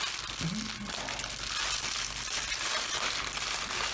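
Plastic packaging crinkling and rustling as it is handled, in uneven bursts of crackle: the small bags of diamond-painting drills being sorted.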